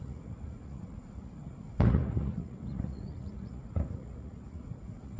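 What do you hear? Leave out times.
Aerial fireworks shells bursting.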